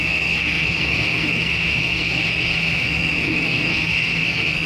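A steady chorus of crickets chirping.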